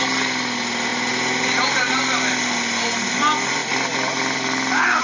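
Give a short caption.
Farm tractor's diesel engine at full power under load while pulling the weight sled.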